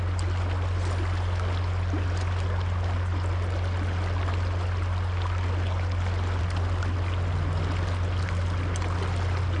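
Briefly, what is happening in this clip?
River water flowing steadily: an even rush of moving water, with a steady low hum beneath it and a few faint ticks.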